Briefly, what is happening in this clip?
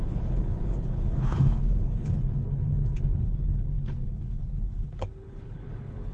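Cabin noise of a 2019 Nissan Leaf SL Plus electric car being driven: a steady low road and tyre rumble with no engine note.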